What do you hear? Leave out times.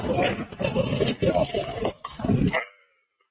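Loud human shouts and yells.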